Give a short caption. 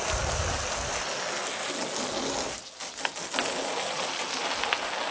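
Water from a garden hose spraying onto a tractor's front grille, rinsing off the descaler.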